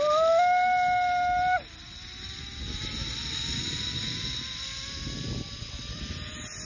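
Zipline trolley pulleys rolling down the steel cable, with air rushing past. A whine slowly rises in pitch as the rider picks up speed. It opens with a loud, held high tone lasting nearly two seconds that cuts off sharply.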